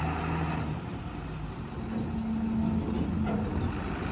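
Coach bus's diesel engine running at low speed as the bus creeps onto a ferry's steel deck. The engine note steps up a little about two seconds in.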